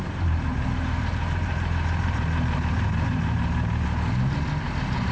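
Unimog race truck's diesel engine running at low, steady revs as the truck drives slowly through mud.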